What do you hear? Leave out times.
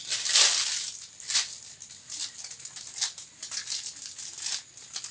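White plastic courier mailer bag crinkling and rustling as it is handled and turned over in the hands, in many short irregular rustles.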